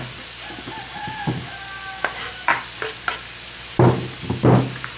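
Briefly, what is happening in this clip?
Kitchen knife chopping banana flower florets on a round wooden chopping block: irregular sharp knocks.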